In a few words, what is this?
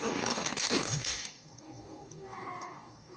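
plastic packaging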